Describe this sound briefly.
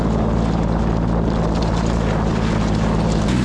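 Honda Acty mini truck's small engine running under way on a gravel track.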